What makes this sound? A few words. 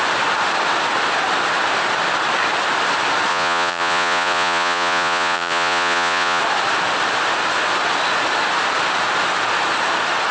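noise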